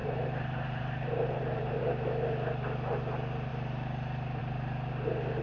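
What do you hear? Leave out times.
Pressure-washer spray hissing against a semi-truck's cab over a steady engine hum.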